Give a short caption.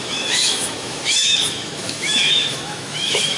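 Outdoor ambience with a steady high-pitched hum and scattered short, high animal chirps and squeaks.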